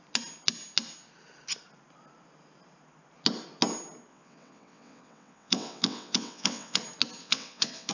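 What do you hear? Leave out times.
Hammer striking a steel punch to drive the copper windings out of an electric motor stator.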